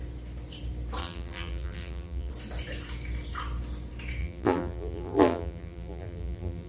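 Hands being washed in the plastic basin of a Serene Life SLCASN25 foot-pump portable sink: faint trickling and splashing of water, with two louder splashes a little past halfway.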